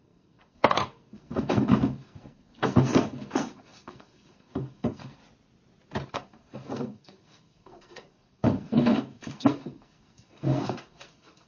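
Plastic back cover of a CRT television being unscrewed and lifted off: a run of irregular knocks, thunks and plastic clattering.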